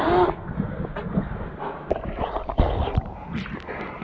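Seawater lapping and sloshing around a camera held at the surface, with scattered small splashes and knocks. A short pitched cry sounds in the first half-second.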